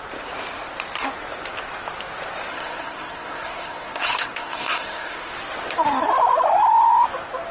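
A hen in a hay nest box calls once about five and a half seconds in, a wavering note that settles into a held one, followed by a fainter, shorter held note; a few sharp taps come earlier.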